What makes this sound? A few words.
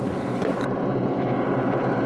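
footsteps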